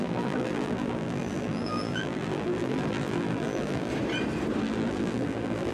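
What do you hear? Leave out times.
Loaded freight flatcars rolling past close by: a steady rumble of steel wheels on the rails with clicking over the rail joints and a few faint high squeaks from the wheels.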